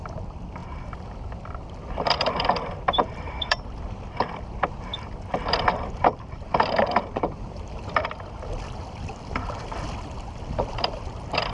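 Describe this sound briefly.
Sailboat under way: a steady rush of wind and water past the hull, with many scattered clicks, knocks and brief squeaks from the rigging and deck gear.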